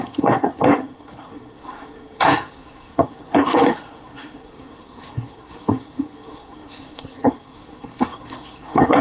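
Scattered knocks and scrapes of a long kitchen knife and a plate against a wooden cutting board, with soft rubbing of bread, as a slab of slider rolls is sliced through horizontally. The loudest knocks come in a quick cluster at the start and again about nine seconds in, over a faint steady hum.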